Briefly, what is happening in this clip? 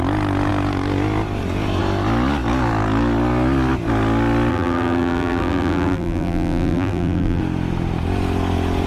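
Sport ATV engine running under throttle, its pitch rising and falling repeatedly as it is revved and let off.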